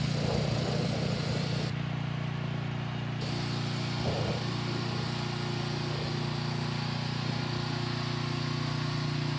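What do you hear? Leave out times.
AGT Industrial L12 mini excavator's small engine idling steadily, an even hum that holds its pitch throughout.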